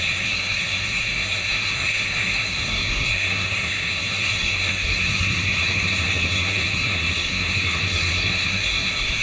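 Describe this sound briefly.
Syma S107G micro coaxial RC helicopter's small electric motors and rotors whining steadily, heard up close from a camera taped to its underside.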